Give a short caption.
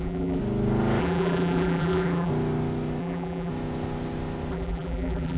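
Aston Martin Vantage GT4's V8 engine heard from inside the cabin at racing speed, its pitch falling and climbing again and again as it brakes, changes gear and accelerates through the corners.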